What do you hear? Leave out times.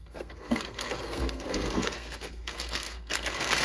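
Clear plastic bags crinkling as they are handled and pulled about, a dense irregular crackle through most of the stretch.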